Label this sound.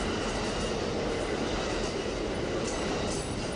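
train horn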